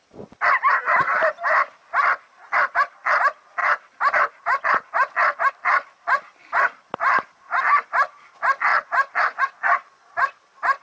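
German Shepherd puppy barking in a rapid string of short barks and yips, about two a second, while being handled and wrestled with.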